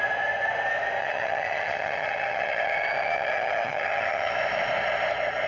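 Model diesel locomotive running on three-rail model train track: a steady clatter and rumble of wheels on the rails, with a thin motor whine that rises slowly in pitch over the first three seconds or so.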